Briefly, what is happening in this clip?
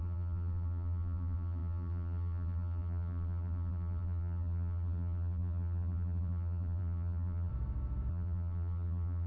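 Fully loaded Shacman X3000 heavy truck's engine running steadily, heard from inside the cab while driving.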